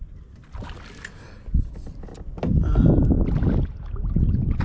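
Gusts of wind buffeting the microphone in uneven low rumbles, loudest about halfway through and again near the end, with a few light knocks from the boat.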